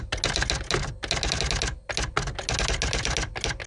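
Rapid typewriter-like keystroke clicks in three quick runs of about seven or eight a second, with two short pauses, stopping abruptly near the end.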